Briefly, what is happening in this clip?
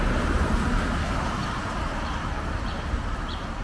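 City road traffic on a wet street, heard from a bicycle.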